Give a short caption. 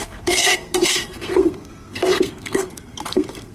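Metal spoon stirring chicken pieces in thick gravy in a metal pot, repeatedly scraping and clinking against the pot's sides.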